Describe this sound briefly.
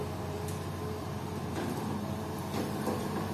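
Hitachi Zaxis excavator's diesel engine running steadily while its hydraulic demolition pulverizer crushes concrete and brick rubble. Scattered cracks and knocks of breaking debris come through the engine sound.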